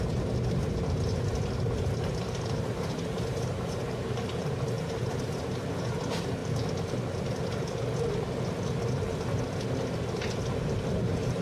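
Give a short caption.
Steady rain falling during a thunderstorm, with scattered drips and taps over a low rumble.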